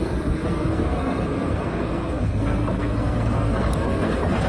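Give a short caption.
Caterpillar 312D L excavator's diesel engine running steadily while the boom and bucket are worked on the hydraulics.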